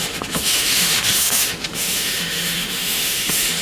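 A printed paper cross-stitch pattern sheet rubbing and rustling as it is handled. The sound is loudest about a second in, with a few soft ticks, then fainter.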